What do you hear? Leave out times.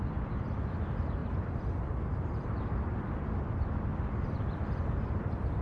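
Steady outdoor background ambience: an even low rumble with no distinct events in it.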